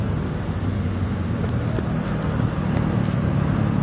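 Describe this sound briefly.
Motorcycle engines running as the bikes come through the bend toward the microphone, over a steady hum of road traffic.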